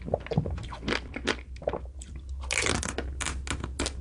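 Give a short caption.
Close-miked chewing of a chocolate-coated ice cream bar: many rapid, crisp crackles of the chocolate shell breaking between the teeth.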